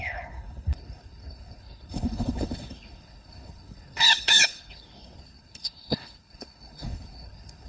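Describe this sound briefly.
Parakeets calling: two pairs of loud, short, ringing squawks.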